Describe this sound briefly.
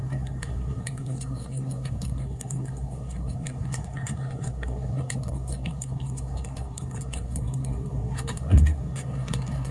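A cat eating wet cat food, chewing and smacking with many small quick wet clicks, over a steady low hum.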